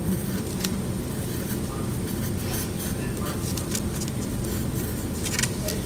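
Pencil writing on a small paper flap: faint, irregular scratching strokes over a steady low background hum.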